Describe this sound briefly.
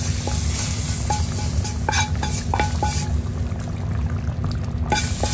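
Hot tempering of shallots, curry leaves and chilies fried in oil sizzling as it is poured and scraped from a small pan into a pot of fish curry, with a utensil clicking and scraping against the pan.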